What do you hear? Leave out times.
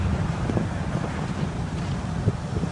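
Ford E350 van's engine idling steadily, a low even hum.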